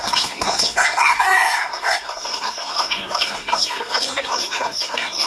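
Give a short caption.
A flock of chickens clucking and flapping their wings.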